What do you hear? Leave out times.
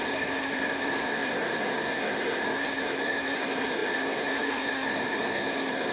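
Mil Germany two-stroke chainsaw engine catching on a pull of the starter cord and running at a high, steady idle.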